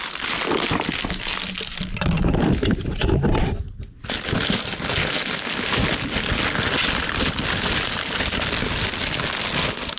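Plastic poly mailer bag crinkling and rustling as it is handled and opened by hand, with a brief pause about four seconds in.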